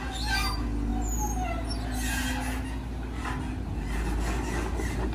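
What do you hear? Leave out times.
Volvo EC210DL long-reach excavator running steadily, its diesel engine and hydraulics making a constant low drone with a steady hum, while the machine swings its boom.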